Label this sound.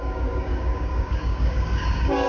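train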